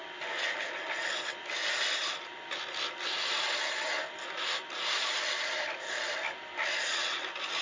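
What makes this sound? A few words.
wood lathe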